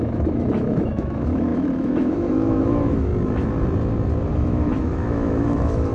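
Two-stroke engine of a 2007 Yamaha YZ250 dirt bike running under load, its pitch rising and falling as the throttle is worked along the trail.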